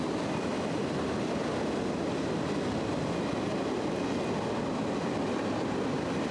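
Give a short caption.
Freight train cars rolling past at close range: the steady, unbroken noise of steel wheels on rail as car after car goes by.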